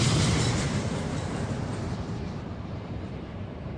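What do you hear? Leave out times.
Tail end of a Norfolk Southern freight train passing close by, its wheels clattering over the rail joints.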